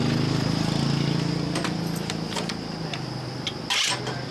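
An engine's steady drone fades out over the first three seconds, while small clicks of hand tools on metal parts sound here and there. A single sharp clank about four seconds in is the loudest moment.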